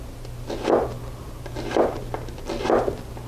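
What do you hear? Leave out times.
Chef's knife dicing a shallot, the blade knocking down on a plastic cutting board.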